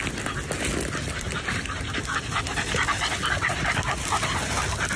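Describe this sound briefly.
Beagles panting close by as they push through dry grass and brush, with a steady crackling rustle of dry stems.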